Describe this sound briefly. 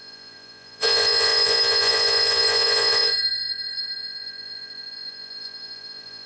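Western Electric 302 telephone's bell ringer ringing in on a ring cycle sent from a test analyzer.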